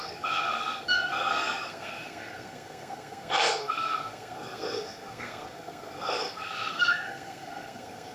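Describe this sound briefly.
A man breathing hard through push-ups.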